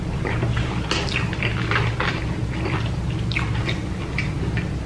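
Close-up chewing of a mouthful of food: irregular wet clicks and crisp crunches, several a second, over a steady low hum.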